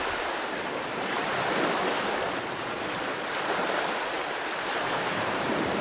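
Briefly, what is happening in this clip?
Wind buffeting the microphone and choppy sea rushing past the bow of a Carter 30 sailing yacht under sail. The rush swells and eases in gusts.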